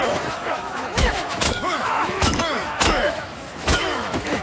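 Brawl sounds: a crowd of men shouting and yelling while heavy punches and body blows land, six or so sharp hits about half a second to a second apart.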